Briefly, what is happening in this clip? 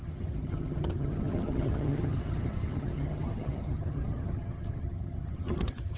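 Car driving slowly, heard from inside the cabin: a steady low engine and tyre rumble.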